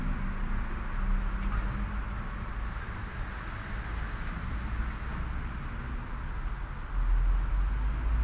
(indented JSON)
{
  "title": "cologne, south suedbrücke, trainan - cologne, sued, suedbrücke, zug fährt auf und hält an",
  "date": "2008-05-21 16:18:00",
  "description": "project: social ambiences/ listen to the people - in & outdoor nearfield recordings",
  "latitude": "50.92",
  "longitude": "6.97",
  "altitude": "43",
  "timezone": "Europe/Berlin"
}